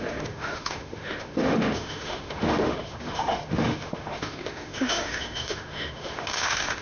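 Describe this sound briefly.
Children chewing mouthfuls of dry saltine crackers: faint crunching and wet mouth noises.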